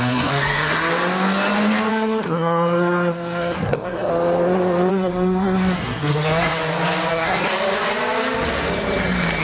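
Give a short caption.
Rally cars at full speed on a loose gravel stage, engines revving hard and shifting up and down, the note climbing and falling repeatedly as they pass.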